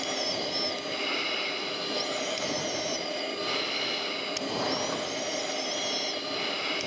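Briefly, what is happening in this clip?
Jet aircraft engine and airflow noise, heard from aboard an aircraft in flight, running steadily.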